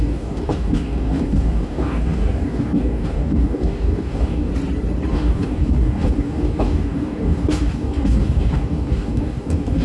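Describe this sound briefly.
Passenger train coach rolling slowly out of a station, heard at its open doorway: a steady low rumble of the running gear with frequent, irregular clicks and knocks of the wheels on the rails.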